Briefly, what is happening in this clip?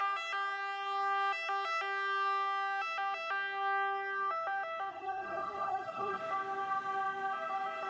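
Italian fire engine's two-tone siren sounding loudly and continuously.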